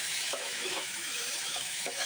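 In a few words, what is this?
frying pan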